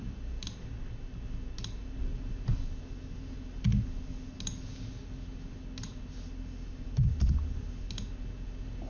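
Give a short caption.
Computer keyboard typing: a quick burst of keystrokes.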